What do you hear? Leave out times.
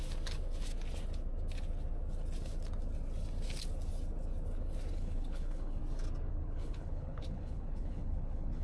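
Volvo FH truck running, heard as a steady low drone, with scattered light clicks and rustles over it.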